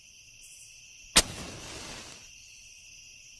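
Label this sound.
crickets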